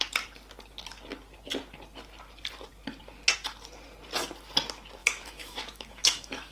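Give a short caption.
Close-up eating sounds of chicken feet in spicy sauce being chewed and sucked: irregular wet smacks and sharp clicks.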